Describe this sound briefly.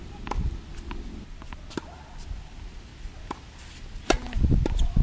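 Tennis ball pops off the racket strings and bounces on a hard court in sharp single cracks.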